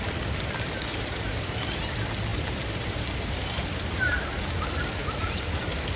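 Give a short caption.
Steady hiss of a pond fountain's water jet spraying onto the water, over a low rumble.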